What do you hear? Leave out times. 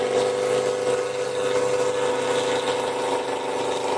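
Light knocks and clicks as a wood blank is fitted between the centres of a JET mini wood lathe.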